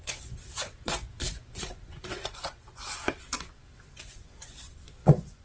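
A tarot deck being shuffled by hand: a run of light, crisp card snaps about two a second. Near the end come two louder slaps as cards are laid down on the table.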